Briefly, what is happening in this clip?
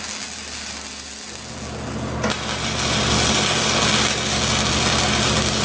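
Electric arc welding crackling and sputtering as bearing mounting plates are welded onto a steel go-kart frame.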